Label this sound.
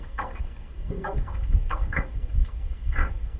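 water lapping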